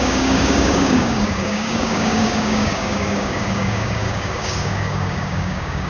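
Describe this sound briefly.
Peterbilt automated side-loader garbage truck running.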